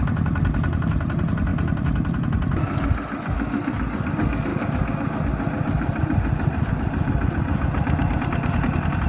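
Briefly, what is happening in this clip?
Single-cylinder diesel engines of two-wheel walking tractors running under heavy load, a rapid steady knock of firing strokes, as they drag loaded trailers through deep mud. The sound changes abruptly a few times as one tractor gives way to another.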